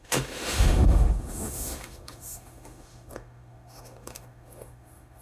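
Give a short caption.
Hands handling trading-card packs and packaging: a sharp click.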